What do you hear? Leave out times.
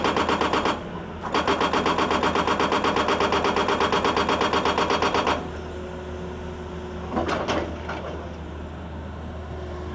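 Hydraulic rock breaker on a Tata Hitachi excavator hammering rapidly against rock.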